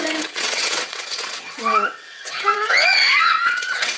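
Shiny gift wrapping paper crinkling and rustling as a present is handled and unwrapped, with short high-pitched excited voices over it.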